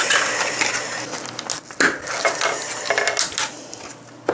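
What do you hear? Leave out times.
Crinkling and rustling of a foil-and-plastic snack packet as gloved hands tear it open and handle it.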